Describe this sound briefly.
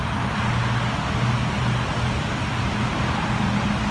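Steady low hum of running machinery over an even background hiss.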